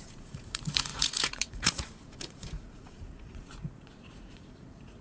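Foil wrapper of a 2021 Upper Deck Marvel Metal Universe trading-card pack being torn open: a short crackly rip about a second in, then softer crinkling of the wrapper.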